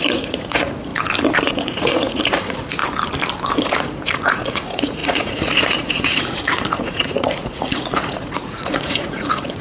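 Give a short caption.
Close-miked chewing of a mouthful of butter chicken in gravy: a steady run of soft, wet clicks and smacks from the mouth.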